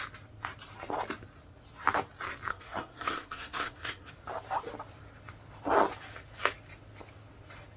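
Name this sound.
scissors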